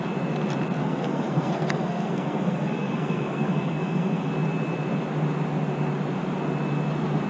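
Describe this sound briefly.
Steady low rumble of road traffic, with a thin high whine running through it and a few faint clicks.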